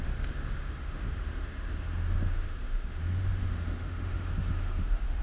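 Jeep engines running under load as one Jeep tows another out of deep snow on a recovery strap.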